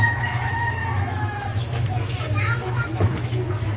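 A rooster crowing once, a long drawn call of about a second and a half, followed shortly by a brief rising call.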